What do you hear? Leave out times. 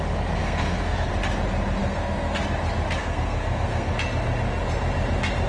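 Diesel shunting locomotive running as it moves a coach along the track.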